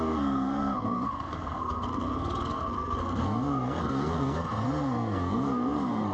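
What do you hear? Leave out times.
Dirt bike engine revving up and down again and again over a steady engine drone.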